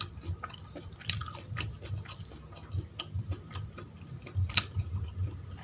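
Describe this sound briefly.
Close-miked chewing of rice and chicken liver curry.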